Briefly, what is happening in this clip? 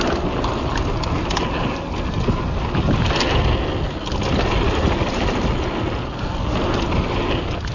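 Wind rushing over a GoPro microphone on a fast mountain-bike descent, mixed with the bike's tyres and frame rattling over rough dirt trail, and a few sharper knocks from the terrain.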